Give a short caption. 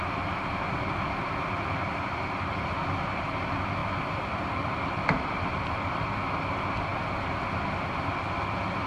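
Cream sauce with bacon, onion and mushrooms simmering in a frying pan: a steady bubbling hiss.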